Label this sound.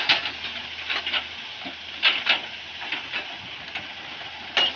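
hydraulic breaker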